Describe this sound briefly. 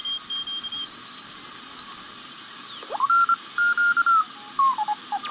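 Audio from a one-transistor super-regenerative shortwave receiver being tuned across the 40-metre amateur band, played through a small speaker. Hiss runs under whistling tones that slide up and down in pitch as the tuning sweeps past signals.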